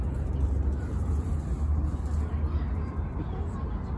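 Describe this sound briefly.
Steady low outdoor rumble with a faint haze over it and a few light ticks scattered through it.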